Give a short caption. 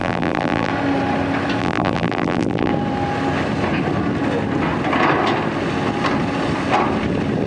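Caterpillar 320D tracked excavator at work: its six-cylinder diesel engine runs steadily as the bucket digs and lifts wet soil, with several short knocks and scrapes along the way.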